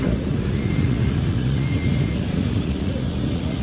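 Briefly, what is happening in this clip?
Passenger coaches rolling slowly into a station: a steady low rumble, with wheels clacking over rail joints at uneven intervals.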